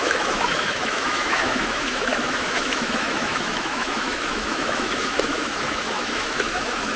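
Shallow river running over pebbles and stones: a steady rushing hiss of water, with a few faint ticks.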